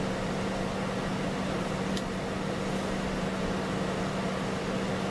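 Small electric space heater running with its heat on, its fan blowing steadily with a low hum.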